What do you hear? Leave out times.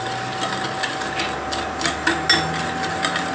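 Wire whisk beating egg-and-milk batter in a glass bowl, its tines clicking irregularly against the glass.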